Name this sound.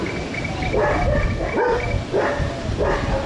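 dog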